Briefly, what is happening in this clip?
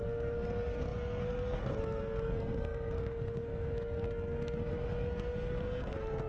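Yamaha R6 sport bike's inline-four engine at high revs under full throttle, recorded onboard.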